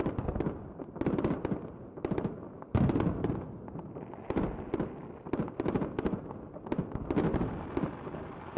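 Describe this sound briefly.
Fireworks display: aerial shells bursting in quick succession, many sharp bangs with a continuous crackle between them.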